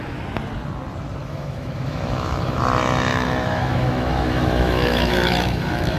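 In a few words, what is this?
vehicle engine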